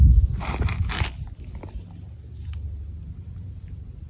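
A low thump, then two short crunching rustles about a second in, followed by a few faint ticks.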